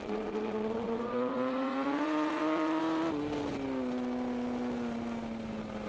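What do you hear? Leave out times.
Sport motorcycle engine at high revs, recorded on board with wind rush.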